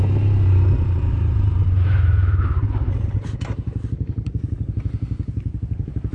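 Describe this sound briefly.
Royal Enfield Himalayan's single-cylinder engine pulling the bike along a gravel road, its pitch rising and falling through the throttle.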